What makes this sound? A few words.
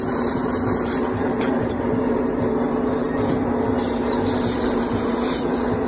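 puppy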